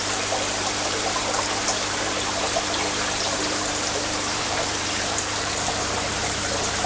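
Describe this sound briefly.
Steady trickling and splashing of circulating aquarium water, with a low, even hum underneath.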